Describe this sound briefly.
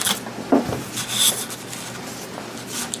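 Nylon paracord being drawn through a weave wrapped on a rifle's underfolder stock arm, rasping as it slides.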